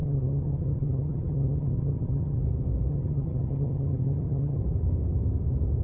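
Steady low rumble of a car driving along a paved road: tyre and engine noise at cruising speed.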